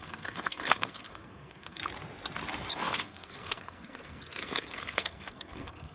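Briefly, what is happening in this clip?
Irregular rustling and crackling of footsteps through wet grass.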